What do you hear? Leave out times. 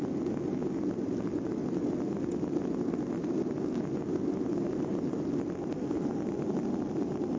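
Steady cabin noise of an airliner climbing out after takeoff: jet engines and rushing air heard from inside the cabin, a constant low-pitched rumble with no changes.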